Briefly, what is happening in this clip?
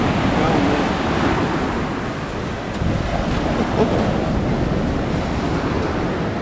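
Ocean surf breaking and washing up the sand in a steady rush, with wind on the microphone.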